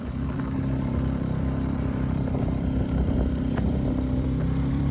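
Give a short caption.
Small open boat's outboard motor running fast and steady.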